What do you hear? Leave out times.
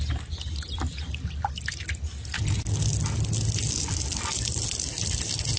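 Water splashing and dripping as a fish is washed by hand in a basin.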